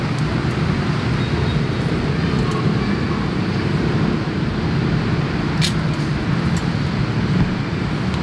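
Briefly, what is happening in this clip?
Steady low rumbling background noise, with a few sharp clicks scattered through it.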